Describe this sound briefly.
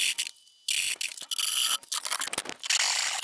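Hand tools working wood while cutting dovetails.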